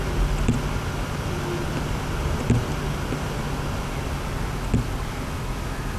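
Steady low hum and hiss of background noise, with three sharp clicks about two seconds apart.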